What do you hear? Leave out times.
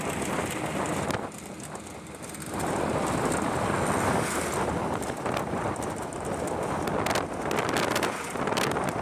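Steady wind and running noise from riding in a moving road vehicle.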